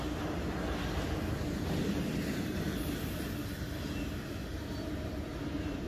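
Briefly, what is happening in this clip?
Union Pacific double-stack intermodal train cars rolling by, wheels clattering on the rails, with a steady squeal from the wheels.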